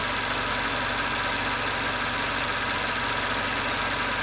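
Car engine idling steadily, a constant even hum and hiss with no change.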